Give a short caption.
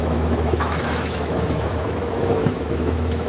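Kawasaki Mule Pro-FXT side-by-side's three-cylinder engine running at low trail speed.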